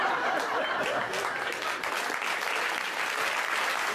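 Theatre audience laughing and applauding, the clapping growing denser after about a second.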